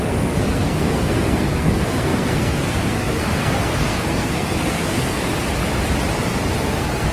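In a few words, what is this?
ocean waves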